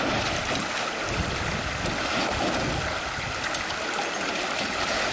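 River water rushing steadily over rocks. There is a louder swell right at the start and a shorter one about two and a half seconds in.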